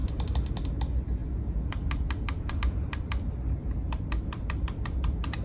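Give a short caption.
Lofree mechanical-keyboard-style mouse, its keycap-shaped buttons clicking in quick runs of several clicks with short pauses between. The switches are clicky rather than the silent kind.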